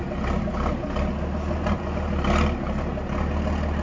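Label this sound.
truck engine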